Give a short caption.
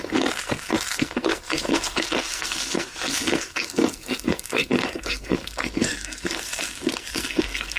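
Close-miked chewing of crispy fried chicken.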